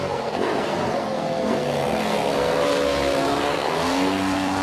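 Small custom motorbike and trike engines revving as they drive slowly past. The engine note sinks in the middle, then climbs about four seconds in and holds there.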